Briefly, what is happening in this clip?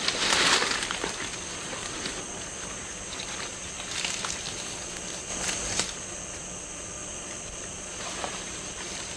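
Rustling of leaves and undergrowth as a hunter moves through the forest, over a steady high hiss.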